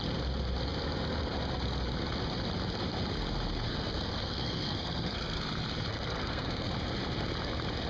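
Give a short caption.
Several moped and small motorcycle engines idling and running together in a steady mixed drone.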